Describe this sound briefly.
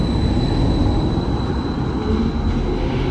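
Stadler B85600M low-floor tram pulling away: its traction drive whine rises slowly in pitch as it gathers speed, over the rumble of the wheels on the rails.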